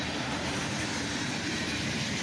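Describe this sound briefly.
Mixed freight cars of a Norfolk Southern manifest train rolling steadily past: a loud, even rumble of steel wheels on rail.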